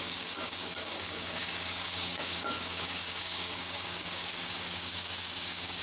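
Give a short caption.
Chopped onions sizzling steadily in hot cooking oil as they brown, stirred now and then with short sharp clinks against the pan.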